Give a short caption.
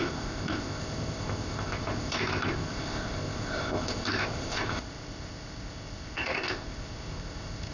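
Ratcheting T-handle tap wrench clicking in short irregular runs as an 8 mm tap is turned into an aluminium plate to cut threads.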